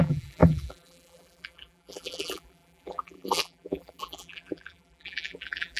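Close-miked drinking from a glass jar: two loud, deep gulps near the start, then a run of small wet sips, swallows and mouth clicks.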